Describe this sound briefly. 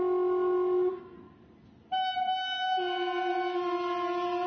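Indian Railways WAG-9 electric locomotive sounding its horn in two long blasts.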